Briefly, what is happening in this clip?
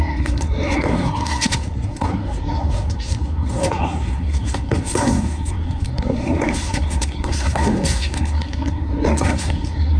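Tennis ball hit back and forth in a rally on a hard court.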